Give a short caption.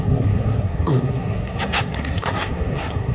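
Tennis ball struck with a racket and bouncing on a clay court.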